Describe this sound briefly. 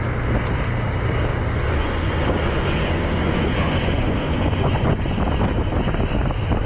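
Wind rushing over the microphone on a moving motorbike, with the bike's engine running underneath and changing pitch now and then.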